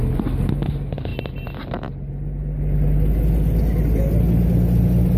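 Engine of a motor river ferry running steadily, speeding up about two and a half seconds in with a rise in pitch and loudness. A few light knocks and clicks come before that.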